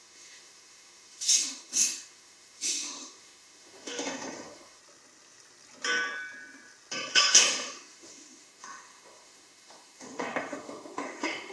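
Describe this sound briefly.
Metal spoons and aluminium pots and lids clinking and clattering as food is stirred and pots are handled on a gas stove.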